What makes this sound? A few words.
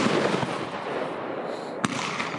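Roman candle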